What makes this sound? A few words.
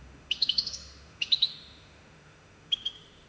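goldfinch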